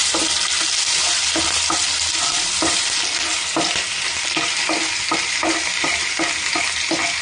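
Hot oil sizzling in a nonstick kadhai as cumin seeds, chopped green chilli and ginger fry, while a wooden spatula stirs and scrapes through them. There is a steady hiss with frequent short clicks and knocks.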